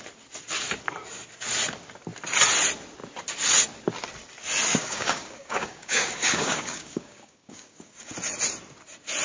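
Steel trowel scraping and scooping damp sand-cement mortar into a bed for cobblestones: a run of irregular gritty scrapes, with a few short clicks of the stones being handled.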